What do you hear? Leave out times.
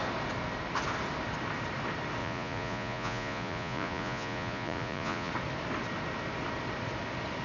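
Steady rushing air from the tennis air dome's blower.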